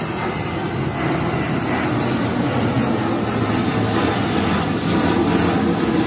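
Twin jet engines of a Boeing 737 airliner at climb thrust shortly after takeoff: a steady, loud rumble that swells slowly as the jet passes overhead.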